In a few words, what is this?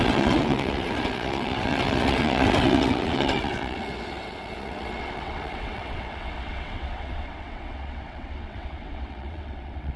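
train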